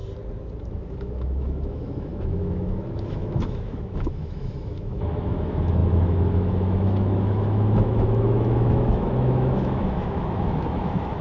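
BMW N53 straight-six engine running as the car drives off and picks up speed, with road noise. It grows louder about halfway through. The engine now has freshly replaced fuel injectors and is still cold.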